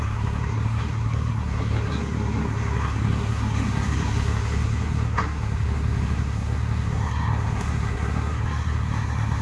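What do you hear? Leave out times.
Skid loader's engine running steadily at a constant speed, with a few brief knocks and clanks now and then.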